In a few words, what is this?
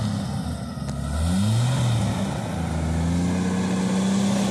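truck engine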